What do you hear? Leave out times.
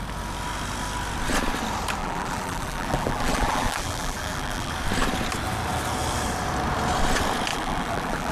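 Stihl FS 190 R two-stroke string trimmer running.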